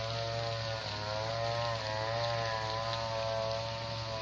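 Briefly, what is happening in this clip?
Steady droning hum, probably from a distant engine, with its pitch wavering slowly up and down.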